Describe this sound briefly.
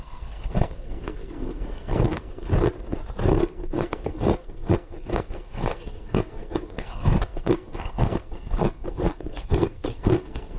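A person chewing and crunching mouthfuls of frozen shaved ice, close to the microphone: a dense stream of sharp, crackling crunches.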